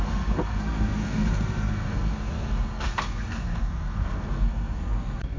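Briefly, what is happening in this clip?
Car driving in traffic, heard from inside the cabin: a steady low rumble of engine and road.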